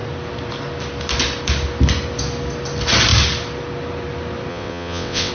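Metal ID tag on a dog's collar jingling in a cluster of clinks and rattles lasting about two seconds, with a couple of dull thumps, as the dog moves about.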